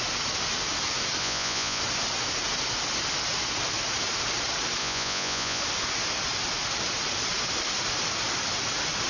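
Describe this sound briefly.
Steady rushing hiss like falling water or static, even throughout.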